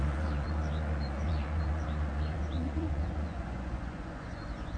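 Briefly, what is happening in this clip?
Small birds chirping over a faint, steady low hum of road traffic.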